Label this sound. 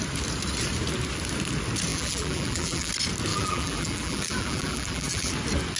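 grill tongs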